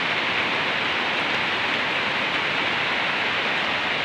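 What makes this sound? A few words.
rain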